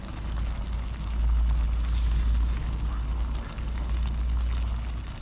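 A deep, uneven rumble that swells about one and a half seconds in and fades near the end, with faint scattered ticks over it.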